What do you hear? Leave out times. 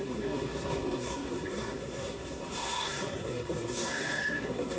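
Steam-hauled passenger train passing close by.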